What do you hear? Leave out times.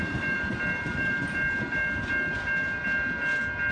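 Amtrak passenger coaches rolling past at a grade crossing: a steady rumble and clatter of wheels on rail. Over it runs a continuous high ringing tone from the crossing warning signal.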